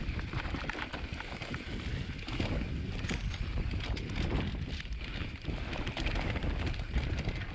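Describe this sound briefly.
Wind buffeting the microphone while a mountain bike rattles and knocks over rough ground, with frequent short clicks and thuds.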